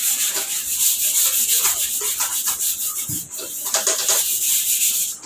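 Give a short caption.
Whiteboard eraser scrubbing marker writing off a whiteboard in quick back-and-forth strokes, a steady rubbing hiss for most of the time with a short pause.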